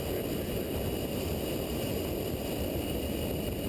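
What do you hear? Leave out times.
2012 Ford Mustang GT's 5.0-litre V8, breathing through a Borla ATAK exhaust, driven hard. It rises and falls in pitch again and again as the car accelerates, lifts and accelerates through a tight cone course.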